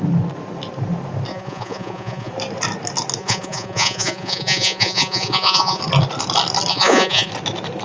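Foil Maggi masala sachet crinkling in the fingers as it is squeezed and shaken out over the pan: a dense fine crackle from about two and a half seconds in, with one louder crunch a little before the end.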